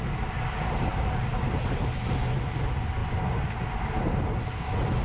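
Wind rushing over the microphone of a camera on a moving road bicycle, a steady low rumble.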